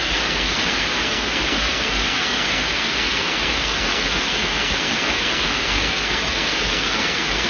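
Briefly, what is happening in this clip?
Water pouring over a low concrete canal dam in a thin sheet down its sloped face and splashing into the pool below: a steady, even rush.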